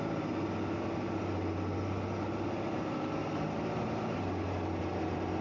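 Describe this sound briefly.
Cab interior of a 2012 Ram 2500 pickup as it is driven: the Cummins 6.7-litre inline-six turbo-diesel drones steadily under road noise. Its low note shifts a few times as speed and throttle change.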